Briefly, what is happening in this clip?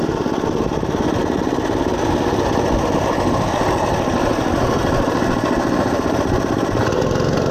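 Monster Moto 105 mini bike's small single-cylinder four-stroke engine running steadily while riding.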